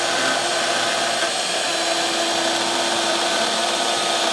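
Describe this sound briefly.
Shaper Origin handheld CNC router's spindle running at speed setting 4, cutting a pocket in wood with a 16 mm pocketing bit: a steady whirring noise.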